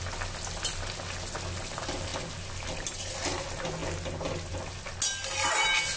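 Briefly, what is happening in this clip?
Thick curry bubbling in a metal kadai while a spatula stirs it, with small scrapes of the spatula on the pan.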